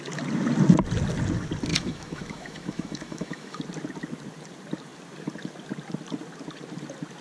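A spinning reel being cranked to retrieve a spinner, a run of fine ticks, over the steady rush of a stream and wind on the microphone. About half a second in there is a louder rush and a sharp click as the cast is made.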